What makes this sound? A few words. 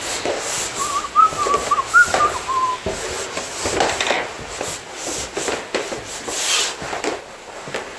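whistling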